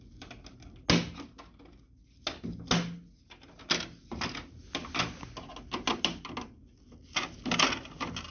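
Plastic covers and the rear access door of an HP LaserJet 4001 printer clicking, snapping and knocking as they are pried and unclipped. The clicks come irregularly, with the loudest about a second in and a cluster near the end.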